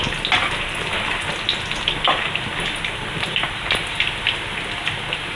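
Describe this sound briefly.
Squid balls frying in shallow oil in a nonstick wok: scattered pops and crackles over a steady low hiss.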